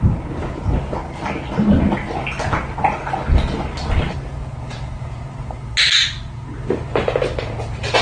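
A puppy making short sounds, the loudest a brief sharp hiss about six seconds in and a smaller one near the end, with faint scattered rustles and ticks in between.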